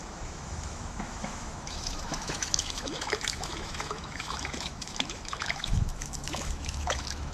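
Water splashing and trickling in a shallow creek as a hooked trout thrashes at the surface on a fly line, a dense run of small splashes starting about one and a half seconds in. A low bump about five and a half seconds in.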